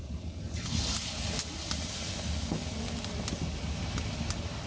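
Batter-coated pumpkin flowers sizzling as they deep-fry in hot oil in a blackened iron karai, a steady hiss with scattered pops and crackles.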